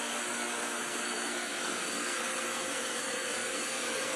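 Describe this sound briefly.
Stephan Microcut MCH 20 emulsifying mill running steadily under load as it cuts meat into hot dog emulsion with its 19-tooth rotor and 0.9 mm cutting ring.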